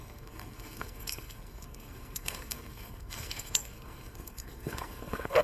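Metal coins clinking against each other and dropping onto soil and dry leaves, a scattering of sharp clicks through the middle. Near the end, a burst of rustling and scraping as a hand digs into loose soil.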